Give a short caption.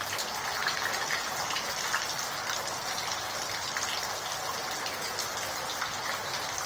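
Steady rain falling, with scattered sharp taps of single drops landing close by.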